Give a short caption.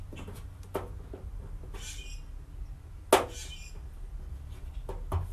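Light handling sounds of fingers setting a strip of body side molding against a car door.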